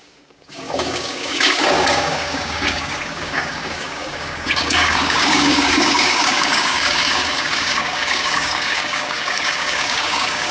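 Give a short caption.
A 2008 American Standard Colony toilet flushing. After a light click.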